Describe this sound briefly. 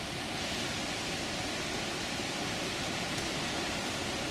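Ocean surf breaking against jagged black lava rock: a steady rushing wash that swells and ebbs as each set of waves comes in.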